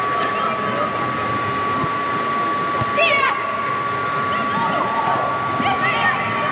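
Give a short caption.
Steady machine hum with a constant high tone, typical of the inflation blowers of an air-supported sports dome, under scattered high-pitched shouts of children playing football.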